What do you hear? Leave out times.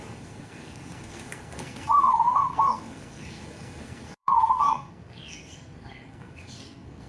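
Zebra dove (perkutut) cooing.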